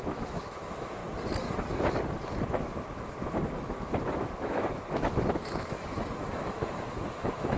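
Wind buffeting the microphone of a camera mounted on a moving road bike, a rough, gusty rumble that rises and falls unevenly.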